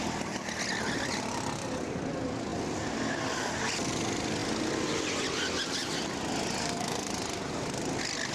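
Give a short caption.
Several racing karts' small engines running on track, their pitch rising and falling continuously as they accelerate, lift for corners and pass by.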